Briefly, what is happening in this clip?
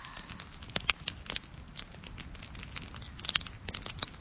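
Wood campfire crackling.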